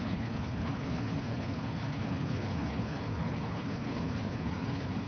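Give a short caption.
Steady low mechanical rumble.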